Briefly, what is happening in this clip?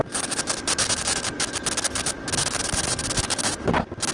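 Bodywork on a steel patch panel. First comes the irregular crackle of MIG welding in short runs.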